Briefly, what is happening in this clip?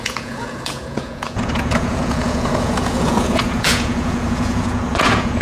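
Skateboard wheels rolling on concrete, broken by sharp pops, clacks and landing impacts of tricks across several short clips.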